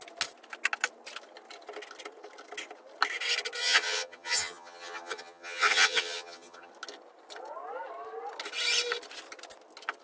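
Corded power drill running into wood in three short bursts, one spinning up in pitch before it bites, among clicks and knocks of tools and clamps being handled.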